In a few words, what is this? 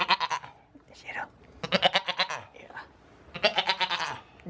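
goat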